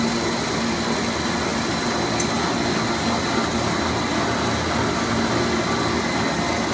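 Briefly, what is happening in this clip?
Toilet-paper and kitchen-towel rewinding machine with embossing and glue-lamination units running: a steady mechanical hum with a thin high whine.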